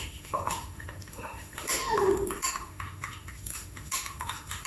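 Plastic spoon stirring a runny glue mixture in a bowl, giving irregular wet clicks and squelches; the mixture has not set into slime.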